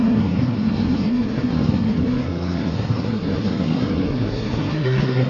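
Engine of a 1996 Kawasaki ZXi 1100 jet ski, a two-stroke triple, running under throttle over the hiss of its spray. Its pitch climbs a little about four to five seconds in, then wavers as the ski turns.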